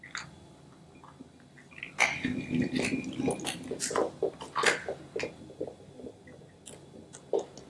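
Water gel beads squeezed out of a cut-open stress ball's clear rubber skin and dropping into a bowl: a dense run of wet clicks and crackles from about two to five seconds in, then scattered small clicks.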